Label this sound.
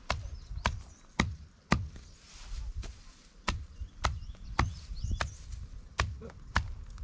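chopping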